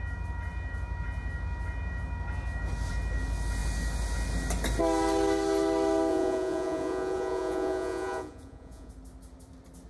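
CP SD30C-ECO diesel locomotive's horn blowing as the lead unit approaches and passes at close range, over a heavy engine rumble. The horn drops in pitch as the locomotive goes by about five seconds in and cuts off about eight seconds in. After that the quieter sound of freight cars rolling past, with faint wheel clicks, remains.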